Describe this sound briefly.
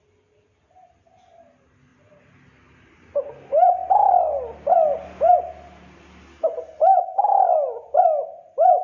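Spotted dove (tekukur) cooing.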